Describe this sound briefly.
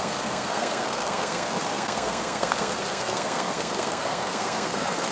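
Heavy rain falling steadily on a parking lot, an even, unbroken wash of sound with no let-up.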